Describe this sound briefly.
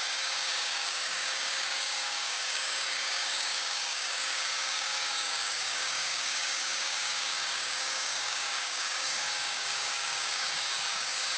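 Sandpaper rubbed by hand along a wooden axe handle in rapid rhythmic strokes.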